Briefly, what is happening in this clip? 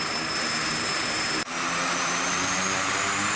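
Pilatus PC-6 Turbo Porter's PT6A turboprop engine running at low power with the propeller turning, a steady high whine above the engine hum.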